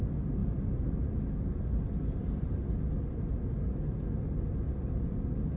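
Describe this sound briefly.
Mitsubishi i's turbocharged 660 cc three-cylinder engine and dual exhaust, heard from inside the cabin in normal driving, as a steady low drone over road noise.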